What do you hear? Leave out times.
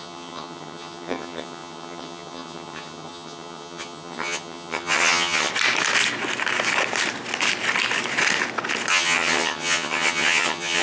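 Close-miked mouth sounds of a sour-sugar-coated hard-candy lollipop being licked and sucked, with scattered sharp clicks.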